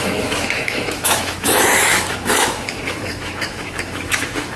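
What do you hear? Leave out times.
Close-up chewing and biting of chili stir-fried octopus and rice, with wet mouth sounds, and now and then chopsticks clicking against a stainless steel bowl.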